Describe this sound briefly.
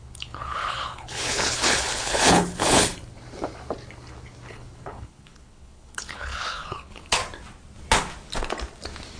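Biting and crunching into hard, brittle food: clusters of sharp cracks and crunches with chewing noise between them.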